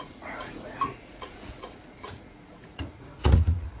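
Metronome click ticking evenly, about two and a half clicks a second, stopping a little past two seconds in. About a second later there is a single low thump.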